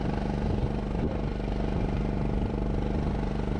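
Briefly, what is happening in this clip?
A small engine on a fishing boat running steadily throughout.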